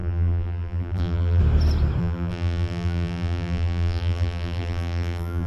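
A motor vehicle's engine running close by: a low rumble that grows louder about half a second in and eases off a few seconds later, over steady low street noise.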